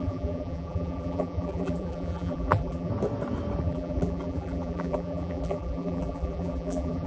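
Hands working a soft rubber RC crawler tire and its foam insert onto a beadlock wheel: scattered faint clicks and rubbing, with one sharper click about two seconds in, over a faint steady hum.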